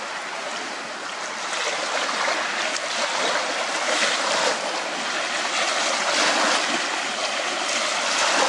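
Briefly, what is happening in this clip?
Choppy, wind-driven waves breaking and splashing against shoreline rocks and driftwood.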